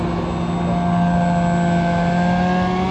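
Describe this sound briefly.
Motor and propeller of a radio-controlled model paramotor running as a steady hum.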